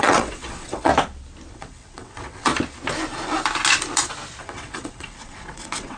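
Small plastic toy playset pieces being handled: a few sharp clicks and knocks, spaced irregularly.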